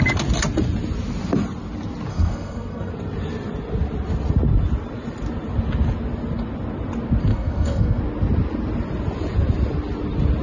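Handling noise from a handheld camera moving about a parked car's interior: uneven low rumbling and scattered clicks and knocks. A short beep comes near the start, and a sharp click about one and a half seconds in.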